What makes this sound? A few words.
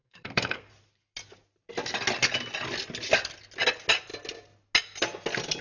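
dishes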